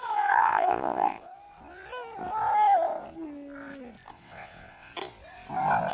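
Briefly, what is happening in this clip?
A dog snarling and growling.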